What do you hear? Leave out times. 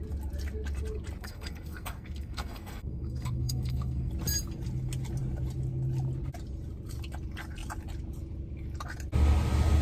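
Car engine idling, heard from inside the cabin, with small clicks and rustles of food handling and chewing.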